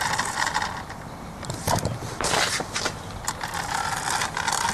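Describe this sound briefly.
Friction motor of a vintage B&S tinplate toy helicopter whirring as it is pushed along, its flywheel and gears spinning the rotors.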